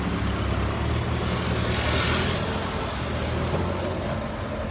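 Farm tractor engine running steadily as it works the ground with a front-mounted blade, with a brief rustling hiss about two seconds in.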